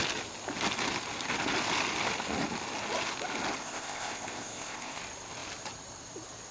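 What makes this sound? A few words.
plastic bag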